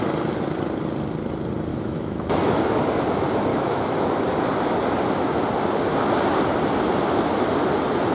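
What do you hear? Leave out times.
Surf breaking on the shore mixed with the steady drone of fishing boat engines.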